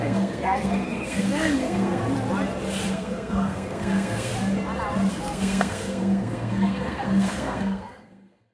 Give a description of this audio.
Ambientes Sonoros en los Mercados Campesinos que tienen lugar cada quince días en el polideportivo del barrio La Esperanza séptima etapa.